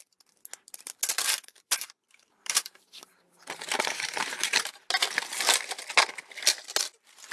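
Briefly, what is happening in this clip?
Clear plastic packaging bags crinkling and rustling as toy trains are unwrapped and handled, sped up with the fast-motion footage. The sound comes in choppy bursts broken by short gaps.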